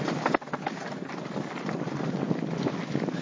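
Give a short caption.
Mountain bike running fast down a dirt singletrack: wind buffeting the camera microphone over the rush of the tyres on loose dirt, with frequent clicks and knocks from the bike rattling over bumps.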